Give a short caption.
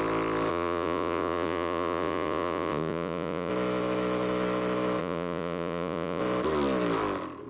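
Portable speaker with a DIY passive radiator playing a subwoofer bass-test track loudly.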